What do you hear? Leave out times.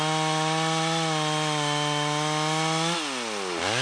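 Stihl MS660 chainsaw, a big two-stroke saw, running hard while cutting into a large chestnut oak trunk, its engine pitch dipping and recovering as the chain loads up in the wood.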